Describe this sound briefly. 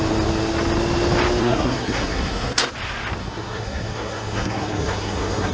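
Sport motorcycle engine running at steady, moderate revs with wind noise.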